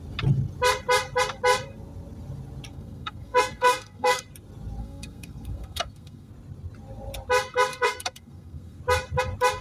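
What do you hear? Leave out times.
Car horn tooted in five bursts of three or four quick beeps, over the low rumble of the car's engine and tyres on a rough road, heard from inside the cabin. The horn warns of the car's approach on a narrow one-way road where oncoming traffic can't be seen.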